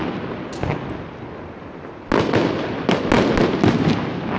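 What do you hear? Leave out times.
Aerial fireworks shells bursting in volleys.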